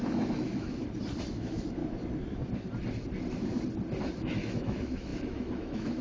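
Passenger train running at speed, heard from inside a carriage: a steady rumble of wheels on the track with air rushing past.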